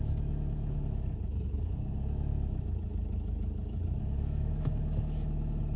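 ALH 1.9 TDI four-cylinder diesel engine running at low revs, heard from inside the car's cabin, as the car is put in gear and pulls away forward. The engine note changes about three and a half seconds in.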